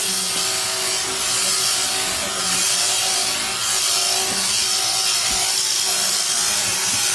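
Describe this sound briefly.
Powered sheep-shearing handpiece running steadily as it cuts through a sheep's fleece, a constant mechanical buzz.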